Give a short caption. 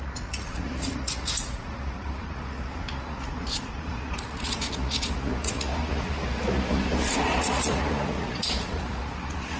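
Light scattered clicks and taps of small brass handle pins being handled and pushed through a knife scale and its template, over a steady low background hum.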